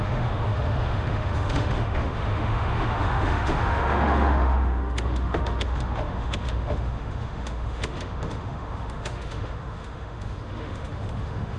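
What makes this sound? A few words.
car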